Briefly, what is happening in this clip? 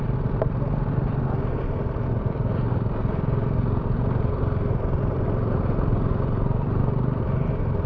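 An engine running steadily, a continuous low drone.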